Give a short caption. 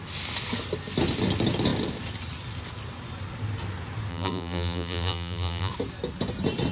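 Steel ladle scraping and clinking in a wok of fried rice as it is stirred and scooped out, a handful of sharp clinks spread through, over a steady low hum.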